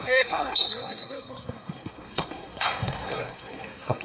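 A football struck once in a penalty kick: a single sharp thud a little past halfway.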